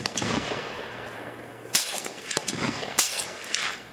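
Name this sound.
rifle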